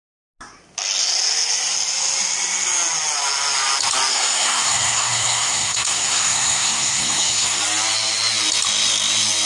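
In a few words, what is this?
angle grinder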